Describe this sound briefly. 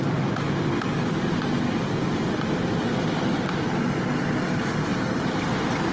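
Steady rumbling background noise with about a dozen sharp, light clicks scattered through the first two-thirds.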